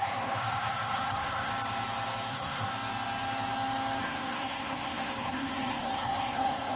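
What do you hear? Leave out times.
CNC milling machine's spindle running while a 6 mm four-flute end mill cuts a full-width slot in an aluminium block at a reduced 0.75 mm depth per pass.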